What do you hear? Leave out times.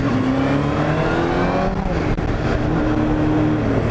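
Honda Hornet motorcycle engine running under the rider.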